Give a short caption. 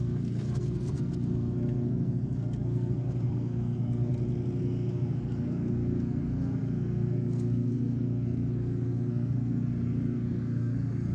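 A steady, low engine hum with several overtones, holding one pitch throughout.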